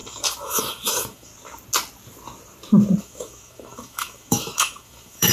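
Eating sounds: chewing, with a fork clicking against a ceramic plate. There is a short hummed sound about two and a half seconds in and a brief, loud, noisy sound just before the end.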